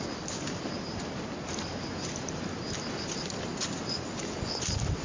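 Soft, irregular footsteps on a grassy dirt path, with a louder thump about four and a half seconds in. A faint steady high-pitched tone with a few short chirps runs behind them.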